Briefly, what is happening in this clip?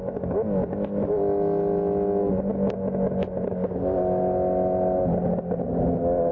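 2015 Suzuki Hayabusa's inline-four running through a Brocks Alien Head full exhaust, heard from on board while riding.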